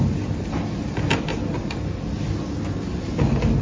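Long knife slicing through a tray pizza, its blade scraping and clicking against the metal baking pan several times, over a steady low background noise.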